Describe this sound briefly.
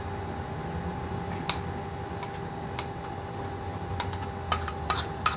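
Metal spoon scraping and tapping against a ceramic plate, knocking mashed fruit pulp off into a plastic jug.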